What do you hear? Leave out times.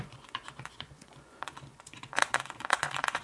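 Handling noise as a SAIREN T-Mic's shock mount is slid onto a VIJIM V-Light's cold shoe and its locking thumbwheel is turned.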